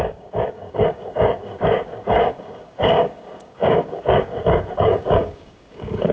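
Recreated King Kong growling: a run of short growls about two a second, then a longer, louder growl starting about six seconds in.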